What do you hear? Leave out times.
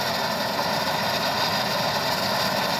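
Turboprop engine of an SMG-92 Turbo Finist running steadily at ground idle, a constant turbine whine over the propeller's noise.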